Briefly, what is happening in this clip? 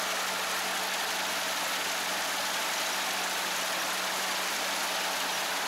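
Rice combine harvester running at a steady pitch as it cuts a standing rice crop: the engine and the cutting and threshing machinery make one loud, even noise with a steady low hum under it.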